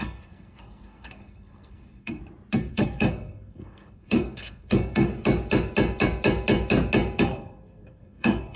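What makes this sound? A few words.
hammer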